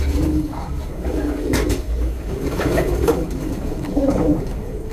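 Homing pigeons cooing, a series of low coos about one a second, with a few short taps in between.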